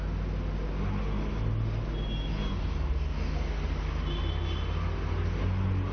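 Steady background noise with a low electrical hum running under it, typical of mains hum in a microphone and amplifier system.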